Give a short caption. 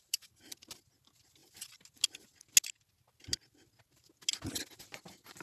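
Irregular small clicks, taps and light metallic jingles of hands working in the engine bay, pushing thin rubber vacuum hoses onto the warm-up sensor.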